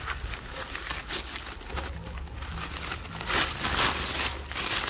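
Black plastic bag crinkling and rustling as gloved hands unwrap it, the rustling growing louder about three and a half seconds in.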